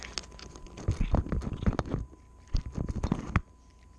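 A cat crunching dry kibble, heard at very close range from the food dish: two runs of quick crunching bites, about a second each, starting about a second in and stopping well before the end.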